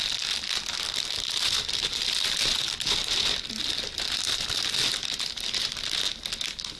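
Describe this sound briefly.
A clear plastic sleeve crinkling as it is unrolled and handled to get out the small bags of rhinestone drills packed inside.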